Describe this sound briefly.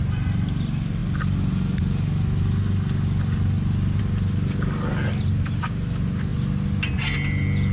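A steady low machine hum.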